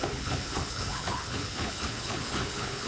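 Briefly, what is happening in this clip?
Hunslet 0-4-0 saddle tank steam locomotive working past close by on 2 ft gauge track: a steady hiss of steam over a rhythmic exhaust and the knocking of its wheels and motion.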